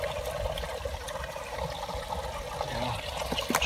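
Muddy water sloshing and trickling in a flooded concrete pipe trap as hands grope in it for catfish, with a couple of faint knocks near the end.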